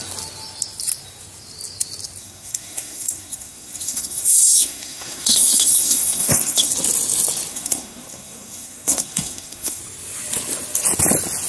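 Rustling and scraping of dry leaf litter and scattered light knocks as a length of black plastic water pipe is pulled and bent along a trench, with a short, louder scrape about four and a half seconds in.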